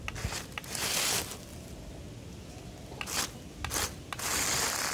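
Small electric RC stunt car with roller wheels driving over dry leaves: scattered crackling and clicking as it crunches through the leaf litter, with its drivetrain ratcheting. The sound becomes a steadier, louder rush about four seconds in.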